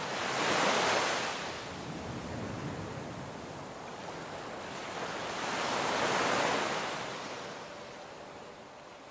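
Ocean surf breaking on a beach, a steady wash of noise that swells twice, loudest about half a second in and again around six seconds in.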